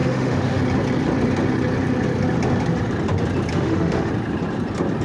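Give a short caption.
Two-wheel tractor (power tiller) with a single-cylinder diesel engine chugging steadily while pulling a loaded trailer along a rough dirt track.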